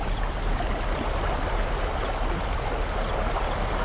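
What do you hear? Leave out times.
Calm sea water washing gently against the shore.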